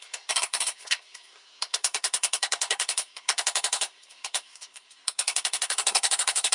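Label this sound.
hammer on anvil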